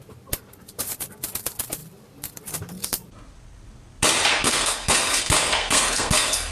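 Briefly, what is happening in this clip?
Vorsk Glock gas blowback airsoft pistol firing, each shot a sharp crack with the slide cycling. It fires two long, rapid strings of shots, with sparser shots and clicks in the gaps between them.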